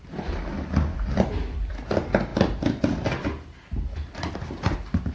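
Knife slitting the packing tape on a cardboard shipping box, with irregular crackling, scraping and rustling of tape and cardboard and a few dull knocks against the box.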